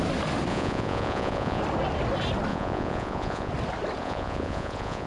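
Rough ocean surf breaking and washing through the shallows, heard as a steady rushing noise, with wind buffeting the microphone.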